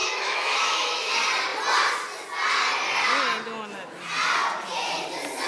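A large group of kindergarten children's voices together in unison, loud, coming in rhythmic phrases about a second apart.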